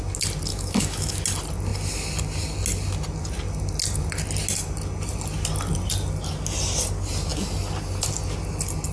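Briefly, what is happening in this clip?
Close-miked chewing of Maggi instant noodles, with a steel fork clicking and scraping on a steel plate in many small sharp clicks. A few louder clicks come later on. A steady low hum runs underneath.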